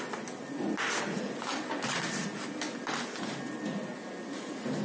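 Paper cutouts being handled and pressed onto a display board: a few short crinkles and soft taps, the sharpest just over half a second in.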